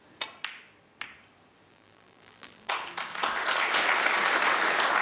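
Snooker cue striking the cue ball and, a fraction of a second later, the sharp click of the cue ball hitting the black, then another knock about a second in. From about three seconds in, an audience applauds, greeting the pot of the black that takes the lead beyond the points remaining.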